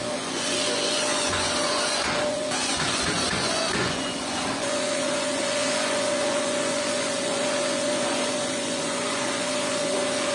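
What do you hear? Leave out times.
Tools and a plastic stacking-kit frame being handled on a washing machine's metal top.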